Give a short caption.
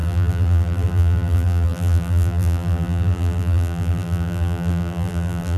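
Steady low drone of a JR Central KiHa 85 series diesel railcar running, heard inside the passenger cabin: its Cummins diesel engines and the wheels on the rails, with a few faint clicks now and then.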